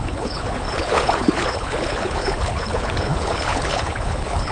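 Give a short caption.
Water lapping and splashing gently against a small boat's hull, swelling several times, with faint high chirps repeating evenly throughout.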